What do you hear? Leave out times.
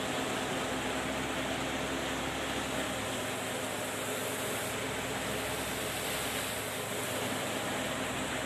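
Belt-driven wheat threshing machine running steadily: a loud, continuous mechanical drone from its spinning pulleys, belts and drum, with several steady hums underneath.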